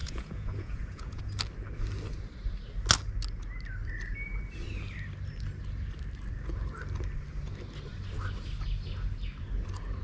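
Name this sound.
ambience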